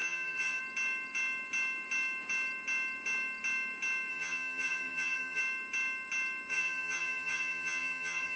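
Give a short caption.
Level-crossing warning bell ringing with rapid, even strokes, signalling a train approaching the crossing.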